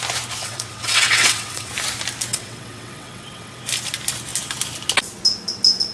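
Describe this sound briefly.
A sheet of paper rustling and crinkling in a few short spells as a cat paws at it, over a low steady hum from an electric fan.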